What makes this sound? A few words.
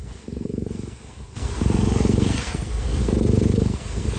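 cat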